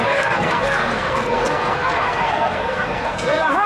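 Men's voices shouting and calling out on the pitch of a football match. Near the end a loud, drawn-out yell rises, holds and falls as the goal is celebrated.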